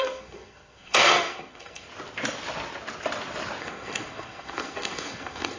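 Front fork of a Yamaha WR250F being pumped up and down by hand to test a freshly cleaned fork seal for leaks. A loud, sudden rush of noise about half a second in, then a run of irregular small knocks and creaks as the suspension compresses and rebounds.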